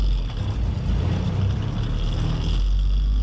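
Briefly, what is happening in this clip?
Container lorry's diesel engine running as the lorry drives along the highway: a steady, loud low rumble with road and wind hiss over it.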